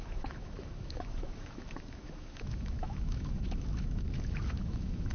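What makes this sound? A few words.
lapping water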